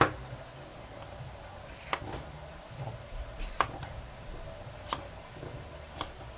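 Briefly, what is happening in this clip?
Sharp grooming shears snipping through a Maltese's long white coat as its bottom edge is trimmed.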